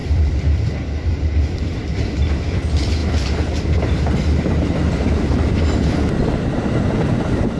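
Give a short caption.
New York City subway train running on the rails: a steady rumble with the clickety-clack of wheels over rail joints.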